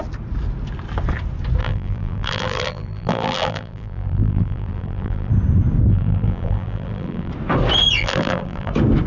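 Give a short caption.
Steel car hauler trailer gear being handled: irregular clanks, knocks and scrapes of metal, a few sharp clangs ringing briefly.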